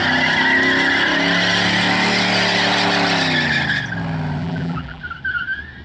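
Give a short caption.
Holden VS Commodore V8 doing a burnout: engine held at high revs, rising and falling with the throttle, while the spinning rear tyres squeal.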